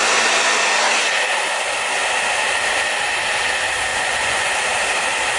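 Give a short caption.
Handheld hair dryer running steadily, a constant rushing of air with a faint steady whine, blowing across wet acrylic pour paint.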